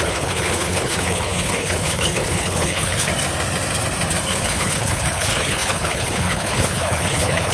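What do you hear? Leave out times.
Kubota DC-105X combine harvester's diesel engine running steadily while the machine cuts rice, its drone carrying throughout.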